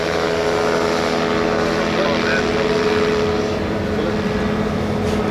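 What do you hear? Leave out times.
Propeller engine of a motorized hang glider (trike) opening up to full power for takeoff.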